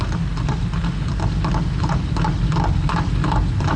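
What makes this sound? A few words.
horse hooves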